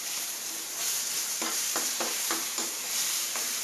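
Tomato puree and onions sizzling in hot mustard oil in a nonstick frying pan, the sizzle growing louder about a second in. A steel spoon stirs the mixture, scraping and knocking against the pan several times in the second half.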